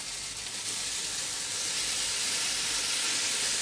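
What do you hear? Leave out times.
Hot sauce with tofu, squid and vegetables sizzling as it is poured from a wok into a pre-heated clay pot. The pot is hot enough that the sauce boils on contact.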